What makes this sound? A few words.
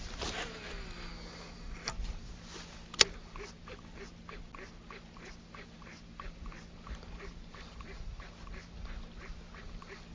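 fishing lure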